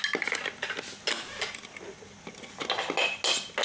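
Plastic LEGO Duplo bricks clacking and knocking together as they are handled: scattered sharp clicks, with a quick run of them near the end.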